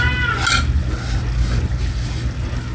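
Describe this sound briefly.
Curry simmering in a wide black kadai over a steady low hum.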